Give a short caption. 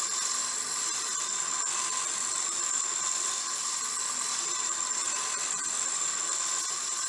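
Pedestal drill press running steadily with a small cutter cutting into the steel dogs of a gearbox gear, back-cutting the dog faces so they stop slipping out of engagement.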